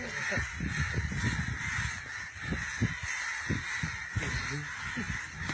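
A flock of crows cawing overhead, a steady overlapping chorus, with wind rumbling on the microphone.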